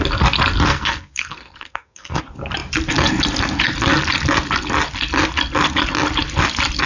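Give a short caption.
Close-miked eating sounds: wet chewing and slurping of thick cheese-sauced instant noodles, with quick mouth clicks, in several runs broken by brief pauses.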